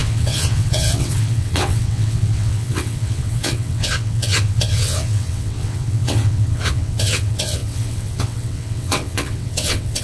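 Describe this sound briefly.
Corned beef sizzling in a metal pan over a steady low rumble.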